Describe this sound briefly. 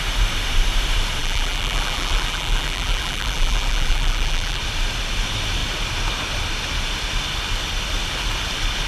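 Steady rush of water pouring through the dam.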